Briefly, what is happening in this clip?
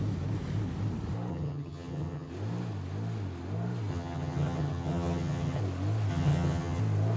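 Sea-Doo jet ski engine running under throttle as the craft is stood up nose-high, with a pulsing, wavering low hum.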